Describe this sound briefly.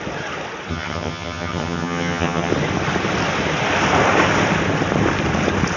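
Waves washing and breaking over the rocks at the water's edge, with wind buffeting the microphone.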